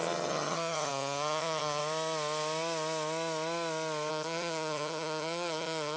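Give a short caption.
Vintage mid-size two-stroke chainsaw bucking a log.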